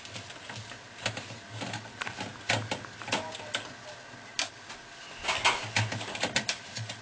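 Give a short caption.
Ratcheting socket tool clicking in short, irregular runs as it loosens the agitator hold-down bolt deep inside a top-loading washer's agitator, with small knocks of the tool against the plastic barrel.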